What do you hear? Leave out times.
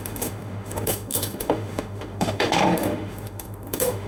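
Cardboard plastic-model kit box being handled and opened, with scattered knocks and rustles.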